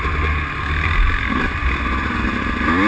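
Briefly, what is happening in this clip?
ATV engine running steadily while riding a bumpy dirt trail.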